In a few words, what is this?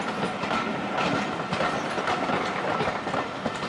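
train wheels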